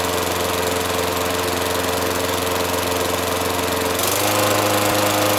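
Riding lawn mower engine running steadily. About three and a half seconds in, it gets a little louder and higher in pitch.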